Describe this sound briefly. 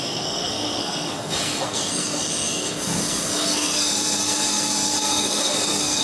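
CNC vertical machining centre milling a billet aluminium inlet manifold.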